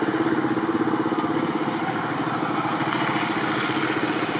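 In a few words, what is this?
motorcycle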